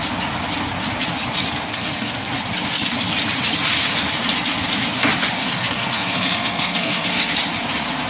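Ferret's claws pattering and skittering on a hardwood floor: a run of light, irregular clicks, with a couple of sharper knocks about three and about five seconds in.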